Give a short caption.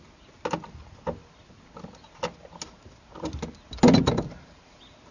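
Scattered knocks and taps of a screw being tapped with a hammer into the car body's sheet metal to start the amplifier ground-wire screw.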